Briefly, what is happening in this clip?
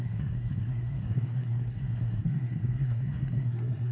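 Steady jet airliner cabin noise in cruise flight: a loud, even low drone from the engines and airflow, heard from inside the cabin, with a faint steady high whine above it.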